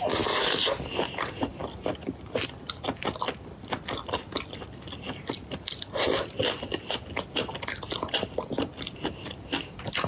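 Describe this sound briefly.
Close-miked eating of whole shell-on prawns: biting and crunching through the shells and chewing, in many quick clicks.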